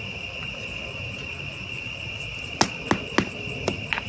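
Three quick taps of a rubber mallet on a wooden ramming rod near the end, compacting bentonite clay into a tube, over steady chirring of crickets.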